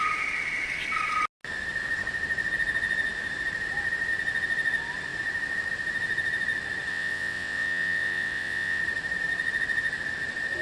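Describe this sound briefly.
Insects trilling.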